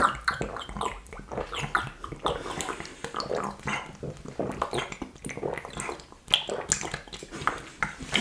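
A person drinking straight from a glass bottle, close to the microphone: a run of quick glugs and gulping swallows that grows louder near the end.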